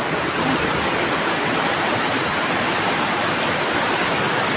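Heavy typhoon rain pouring down in a steady, loud rush.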